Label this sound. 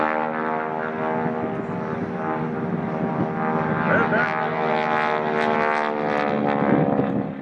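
airplane engine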